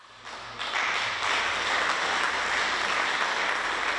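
Congregation applauding: many people clapping, swelling over the first second and then holding steady.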